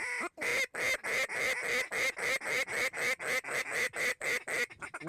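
Mouth-blown Melnik duck call giving a long run of rapid, evenly spaced mallard-style quacks, about four a second, tapering into softer, shorter notes near the end. It is calling to a pair of ducks flying in head-on, to bring them down to the decoys.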